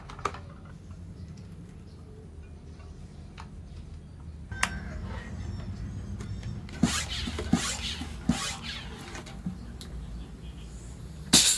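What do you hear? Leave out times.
Bicycle wheel being worked on by hand: scattered small clicks, taps and rubbing as rim tape and a tyre go onto the rim, over a steady low hum.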